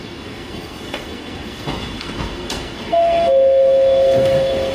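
Electric train pulling away from a station, its running noise building with a few clunks from the wheels. Partway through, a loud two-note horn sounds, steady and level for about two seconds. A short high chime comes near the end.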